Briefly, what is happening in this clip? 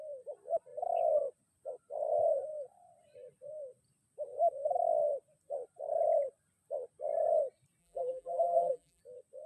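Spotted doves cooing: low coo notes repeated one after another almost without pause.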